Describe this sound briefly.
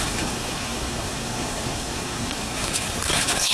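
Pages of a paper CD booklet being turned by hand: short, crisp paper rustles and flicks in two bursts.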